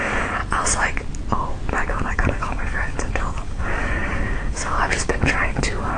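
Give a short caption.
Whispered speech: a woman whispering at length.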